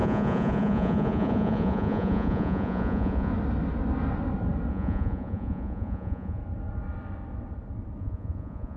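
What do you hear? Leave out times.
British Airways Airbus A319 jet airliner passing low overhead.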